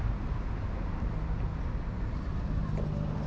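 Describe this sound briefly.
Street traffic: a motor vehicle's engine running close by over a steady rumble.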